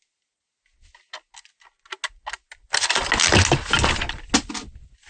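Aluminium boom pole segments being worked and slid together by hand: a few scattered clicks, then a burst of metallic rattling and clatter about three seconds in, with a few more clicks as it dies down.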